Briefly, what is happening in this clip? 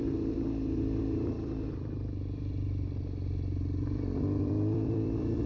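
Yamaha FZR sport bike's inline-four engine running under way.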